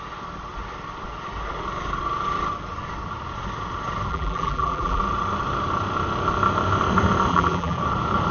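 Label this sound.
motorcycle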